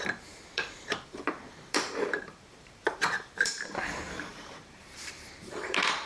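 Wooden stacking-toy rings clacking against each other, the post and the hardwood floor: a string of sharp, uneven knocks, the loudest about five and a half seconds in.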